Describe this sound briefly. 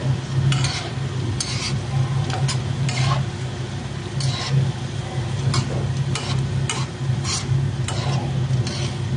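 Metal tongs clacking and scraping against a non-stick frying pan as mushrooms, baby corn and corn kernels are turned, over a light sizzle of frying. A steady low hum runs underneath.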